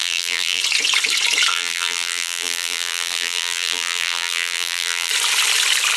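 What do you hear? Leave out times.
Food sizzling loudly as it fries in a pan and is stirred with a spatula, a steady hiss over most of the stretch.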